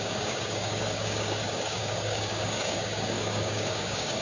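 A steady low hum over an even hiss, with no distinct strokes or knocks.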